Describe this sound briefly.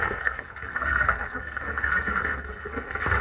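Water washing and gurgling against the bow of a kayak being paddled along at about three miles an hour.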